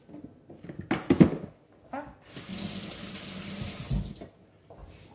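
A couple of sharp knocks about half a second in. Then a kitchen tap runs for about two seconds, water splashing into the sink, and is turned off.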